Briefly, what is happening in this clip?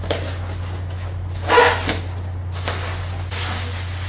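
A cardboard shipping box being opened by hand.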